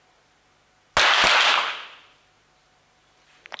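.22 sport pistol shot about a second in, with a second sharp report about a third of a second later, both ringing out briefly in the range hall. A few faint clicks follow near the end.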